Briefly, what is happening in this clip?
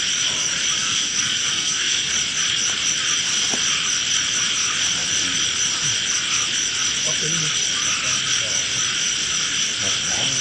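Dense chorus of crickets and other insects: a steady, high, pulsing trill that never breaks, with a few faint low calls scattered through it.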